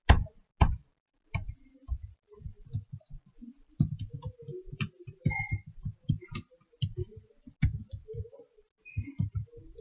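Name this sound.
computer keyboard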